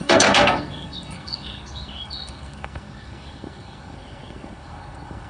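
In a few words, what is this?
rattle and birds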